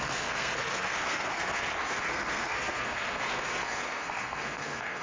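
Audience applauding, dense steady clapping throughout.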